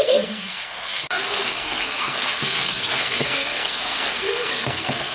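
Chicken pieces and onion sizzling in hot oil in a nonstick wok as they are stirred with a plastic spatula. The sizzle jumps up suddenly about a second in and then holds steady.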